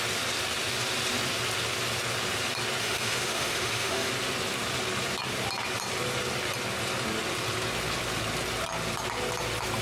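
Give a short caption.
Shrimp, onion and red chili stir-frying in a nonstick frying pan: a steady sizzle, with scattered clicks and scrapes as a wooden spatula stirs and knocks against the pan.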